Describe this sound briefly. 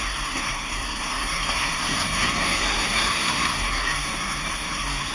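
Rushing whitewater of a river rapid around an inflatable raft, a steady hiss of churning water.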